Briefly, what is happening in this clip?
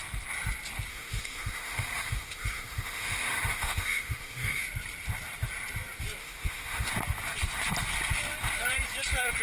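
Footsteps on dirt picked up by a body-worn action camera.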